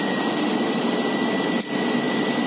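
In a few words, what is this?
diaphragm pump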